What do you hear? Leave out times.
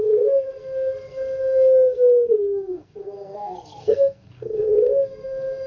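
Puter pelung, a Barbary dove (Streptopelia risoria), cooing its long call: short opening notes.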